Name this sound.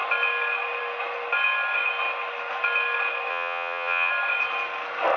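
model train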